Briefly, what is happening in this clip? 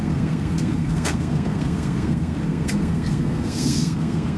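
Cabin noise of an Airbus A350-900 taxiing: the steady low hum of its Rolls-Royce Trent XWB engines at taxi power and the airframe rolling along the taxiway.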